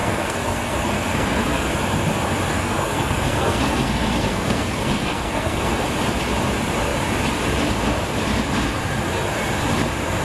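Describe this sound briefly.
ÖBB Class 2016 'Hercules' (Siemens ER20) diesel-electric locomotive, with its 16-cylinder MTU engine, running steadily as it pushes the train, together with wheel-on-rail noise. Heard from inside the coach coupled directly to it.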